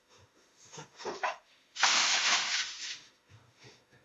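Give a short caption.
Trading-card packaging handled and torn open: a few light clicks and taps.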